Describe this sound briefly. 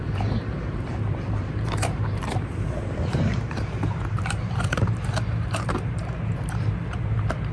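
Weimaraner chewing a dog biscuit softened in water, with irregular crunchy clicks, over a steady low hum.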